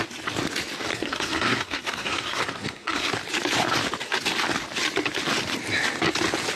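Snowshoe footsteps crunching through fresh snow, an irregular run of crackly steps.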